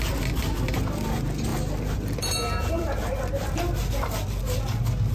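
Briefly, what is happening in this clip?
Fresh taro being grated on a stainless-steel flat grater.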